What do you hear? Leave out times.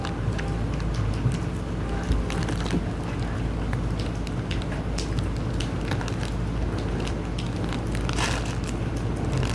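Baby's fabric crinkle toy crinkling as she grips and mouths it: scattered short crackles.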